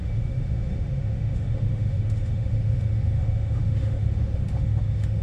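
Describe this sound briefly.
Boeing 787-9 cabin noise on the ground: a steady low rumble with a few steady whining tones over it, and a few faint ticks.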